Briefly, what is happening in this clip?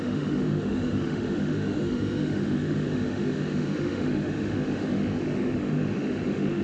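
De Havilland Canada Dash 8-200 turboprop's twin engines and propellers running steadily as it taxis, a loud, even drone of propeller tones with a hiss over it.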